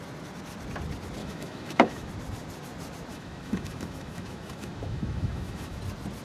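Soft-bristle detailing brush scrubbing foamy all-purpose cleaner into a car's plastic engine-bay quarter-panel drainage channel: a steady, scratchy rubbing of bristles on wet plastic, with one sharp click about one and a half seconds in.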